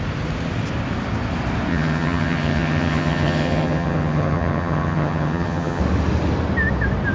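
City street traffic: cars driving by on the road, the noise swelling as a vehicle passes through the middle. Near the end, a run of short, high-pitched chirps.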